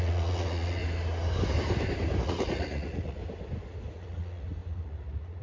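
MBTA commuter train's bilevel passenger coaches passing close by, wheels clattering on the rails over a heavy rumble that fades steadily as the train moves off down the line.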